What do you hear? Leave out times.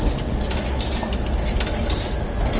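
Steady low hum of a metro station ticket hall with scattered clicks and light mechanical clatter.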